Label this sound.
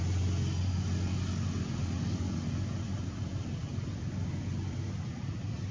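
traffic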